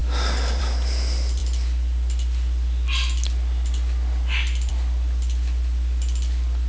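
Computer mouse clicking a few times, with a couple of short soft noises, over a steady low electrical hum.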